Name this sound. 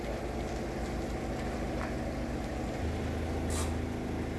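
grease gun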